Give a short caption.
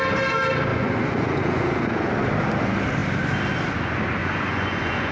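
Steady road traffic noise.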